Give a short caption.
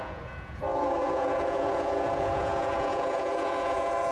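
Freight locomotive's air horn sounding a chord in a series of long blasts with short breaks, growing louder as the train approaches, the last two blasts the loudest.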